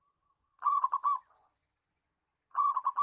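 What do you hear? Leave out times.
Zebra dove (perkutut) cooing.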